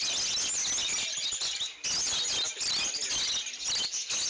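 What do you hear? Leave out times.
A flock of caged lovebirds calling all at once: a loud, continuous chatter of shrill, high-pitched chirps and squeals.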